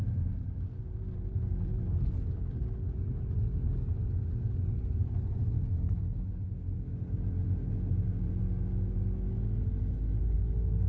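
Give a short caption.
Car driving on a dirt road, heard from inside the cabin: a steady low rumble of engine and tyres on the unpaved surface.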